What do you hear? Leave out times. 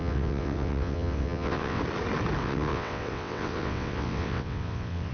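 Steady low road rumble inside a moving car's cabin.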